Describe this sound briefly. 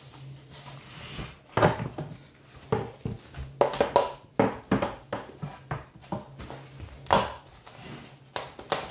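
Plastic cling film being pulled off its roll and stretched over a metal roasting tin.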